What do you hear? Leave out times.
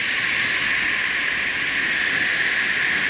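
Steady rushing wind noise on a motorcycle rider's helmet camera while riding through traffic, with the bike and surrounding vehicles under it.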